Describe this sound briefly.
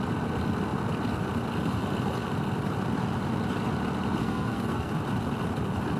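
Honda Rebel 1100's parallel-twin engine running steadily at highway speed, mixed with wind rush and road noise as heard from the rider's seat.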